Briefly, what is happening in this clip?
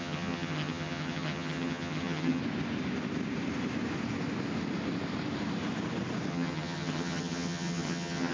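Auto-rack freight cars rolling past: a steady rumble of steel wheels on the rails.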